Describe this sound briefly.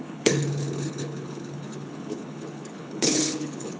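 Irregular clicks and clinks of pliers and wire against the metal frame of an ice maker's ice-cutting grid.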